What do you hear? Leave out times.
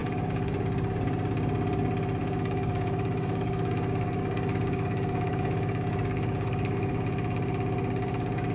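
Sailing yacht's auxiliary engine running steadily at a constant speed, motoring with the sails furled in a calm; a steady drone that holds the same pitch throughout.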